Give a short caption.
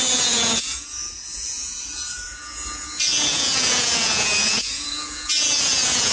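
Rotary engraving handpiece with a small bur cutting into a titanium knife handle scale, texturing it like broken stone. It runs in many short passes: a high grinding whine whose pitch dips and recovers with each pass, broken by brief pauses.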